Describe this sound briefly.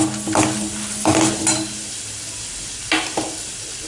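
Mustard seeds, urad dal and chana dal sizzling in hot oil in a stainless steel pan while a perforated steel spoon stirs them, clinking and scraping against the metal in quick repeated strokes; the dals are being roasted until golden.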